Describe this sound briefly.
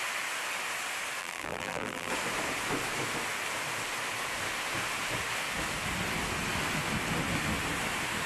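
Torrential rain pouring onto a paved courtyard as a steady, loud hiss.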